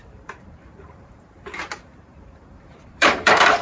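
A plastic bucket is handled and set down on a plastic folding table. Faint clicks and rustles lead to a loud clatter of several knocks lasting most of a second near the end.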